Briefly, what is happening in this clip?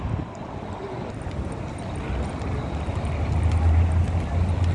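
Street traffic.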